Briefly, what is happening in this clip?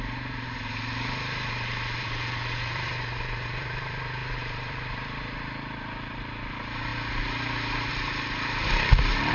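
ATV engine running steadily while the quad is ridden along.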